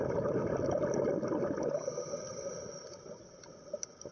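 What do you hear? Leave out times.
Scuba diver breathing through a regulator underwater.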